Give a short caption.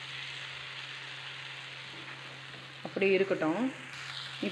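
Prawns, onion and tomato with spice powder frying in a nonstick kadai, sizzling steadily as they are stirred with a metal spatula.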